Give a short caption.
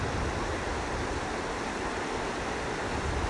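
Shallow, rocky river running over stones in small rapids: a steady, unbroken rush of water.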